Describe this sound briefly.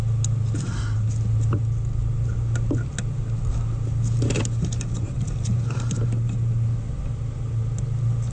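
A steady, loud, low motor hum or rumble.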